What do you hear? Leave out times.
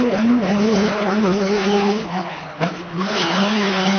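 Two-stroke motocross bike revving hard through corners, its engine pitch climbing and falling with the throttle.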